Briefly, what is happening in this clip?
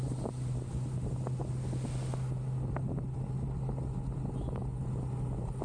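Motorcycle engine running at a steady cruising speed, a constant low hum, with wind noise on the microphone.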